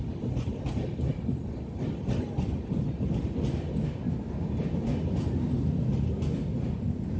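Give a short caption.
Passenger coaches of an Indian express train rolling past close by as it pulls into the station, a steady loud low rumble with wheels clicking over the rail joints.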